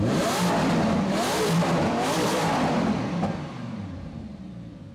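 Lamborghini Huracan's 5.2-litre V10 exhaust revved hard three times in quick succession, the engine pitch sweeping up with each blip. It then drops back toward idle about three and a half seconds in.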